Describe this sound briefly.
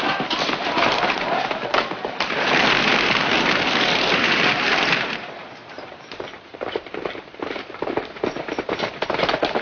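Western film soundtrack.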